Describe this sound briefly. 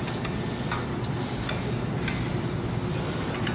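Scattered light metallic clinks and taps of steel bolt hardware and an alignment rod knocking against a steel pipe flange as a bolt is fitted, over a steady low hum.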